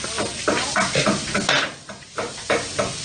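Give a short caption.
Chopping knife cutting up a roast duck on a wooden chopping board: irregular sharp chops, a few heavy blows through the bone among many lighter taps.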